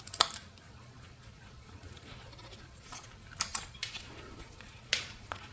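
Pliers crunching and tearing the thin metal E14 screw base off a small LED filament bulb. Several sharp snaps and crackles of bending sheet metal, the loudest about half a second in and more near the middle and end.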